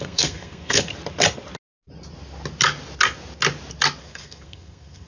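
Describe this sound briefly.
Hands pressing and squeezing a clear green slime, making rapid clusters of sharp wet pops and clicks.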